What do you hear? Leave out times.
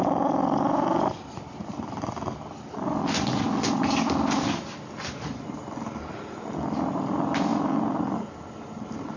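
Domestic cat purring loudly.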